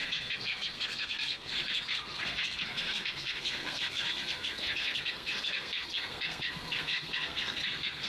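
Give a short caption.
Wetland ambience at a spoonbill and egret nesting colony: a dense, steady high-pitched chorus of rapid chirps.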